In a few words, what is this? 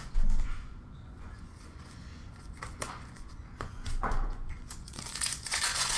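card pack wrapper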